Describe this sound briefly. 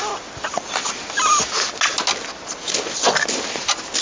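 Scattered sharp clicks and knocks, with a few brief high whimpers from a dog.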